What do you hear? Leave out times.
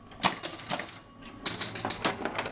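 Bally Zip-A-Doo electromechanical pinball machine running a game.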